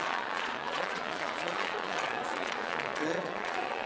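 Audience applauding steadily, a dense wash of clapping with crowd voices mixed in, in response to a joke's punchline.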